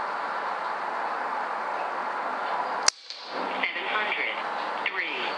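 A single sharp crack from a .22 Umarex Notos pre-charged pneumatic air carbine firing one pellet, a little over two and a half seconds in. Before it there is a steady background hiss.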